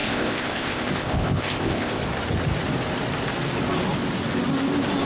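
Heavy rain on a car's roof and windshield, heard from inside the moving car, with the hiss of tyres through water on the road. Two short low thumps break in about a second and a half and two and a half seconds in.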